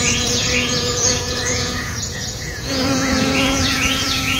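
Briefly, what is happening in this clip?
Honey bees and carpenter bees buzzing in flight at close range.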